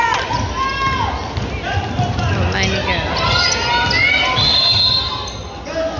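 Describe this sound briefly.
A basketball being dribbled on a hardwood gym floor, with players and spectators calling out in the large gym.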